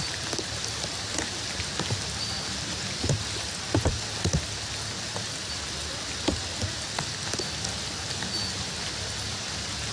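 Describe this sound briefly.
Steady rain hiss with frequent large drops tapping sharply and irregularly close by.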